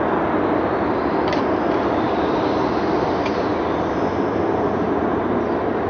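Boeing 747-400 freighter's four jet engines at climb power as it climbs away after takeoff: a steady, deep rumble that slowly fades as the plane recedes.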